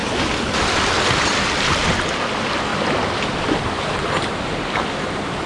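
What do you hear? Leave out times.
Steady rush of falling and flowing mountain-stream water in a gorge, with a few faint clicks.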